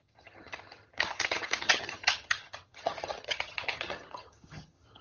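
Filled plastic ration beverage bag crinkling and crackling as it is handled and sealed shut, a quick run of crackles from about a second in until shortly before the end.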